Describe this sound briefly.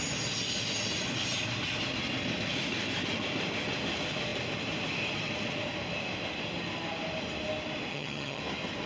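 Double-stack intermodal freight train rolling past steadily, its wheels rumbling and clicking along the rails, with brief high wheel squeals now and then.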